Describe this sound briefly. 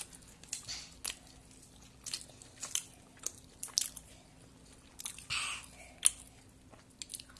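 A child chewing a slice of bread-based pizza close to the microphone.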